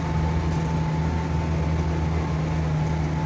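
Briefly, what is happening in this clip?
Daihatsu Zebra's engine running as the van drives along, heard from inside the cab.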